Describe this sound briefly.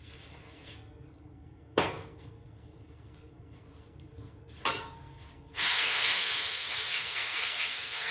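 Aerosol carburetor cleaner hissing as it is sprayed over the outside of a chainsaw carburetor to clean off dirt.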